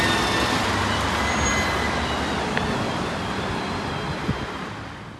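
McNeilus ZR side-loader garbage truck on a Crane Carrier LET2 chassis driving away, its engine sound fading steadily until it is faint near the end.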